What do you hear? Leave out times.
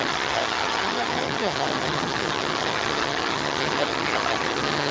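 Steady rushing of river water spilling over a low weir and shallow rapids.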